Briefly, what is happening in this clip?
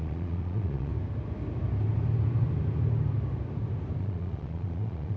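Cummins ISL9 turbocharged inline-six diesel of a 2011 NABI 40-SFW transit bus running on the road, a steady low drone.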